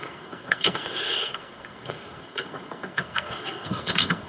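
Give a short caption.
Screwdriver clicking and knocking against a terminal screw and lug in a metal combiner box while a wire is clamped down. The clicks are scattered.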